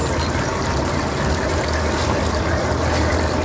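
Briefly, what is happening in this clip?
Sea Ray cabin cruiser's engine idling at docking speed: a steady low rumble, with the wet exhaust gurgling and trickling at the stern.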